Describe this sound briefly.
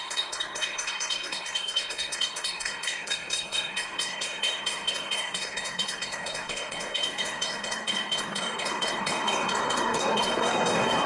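A level crossing bell rings with a steady, even beat.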